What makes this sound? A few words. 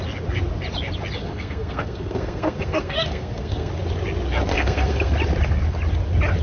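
duck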